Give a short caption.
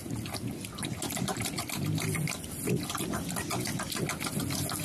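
A Kandorl sow eating wet slop from a trough: a fast, continuous run of smacking, slurping chomps.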